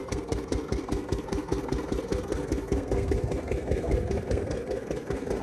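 Single-cylinder stationary diesel engine running with an even beat of about six firings a second, driving a sugarcane crusher through a flat belt.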